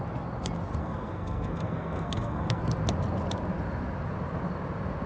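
Steady low engine drone with no change in pitch, with several light, sharp clicks in the first three and a half seconds.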